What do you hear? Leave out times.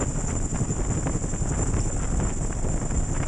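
CH-47D Chinook tandem-rotor, twin-turbine helicopter hovering low overhead: loud, steady rotor and engine noise with a steady high whine, its rotor downwash buffeting the microphone.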